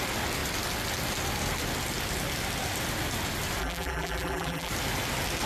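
Steady, even hiss of background noise, like rain, with faint distant voices now and then.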